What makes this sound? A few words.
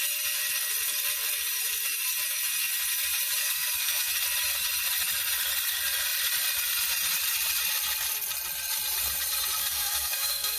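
angle grinder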